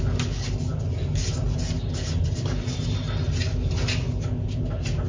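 Fingers rubbing and picking at the plastic casing of a Blink video doorbell in short, quick scratchy strokes, working off glue residue left by its protective wrapper.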